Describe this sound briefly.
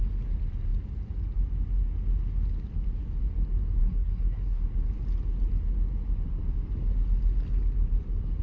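Steady low rumble of a small boat under way, with wind buffeting the microphone and making the level waver constantly.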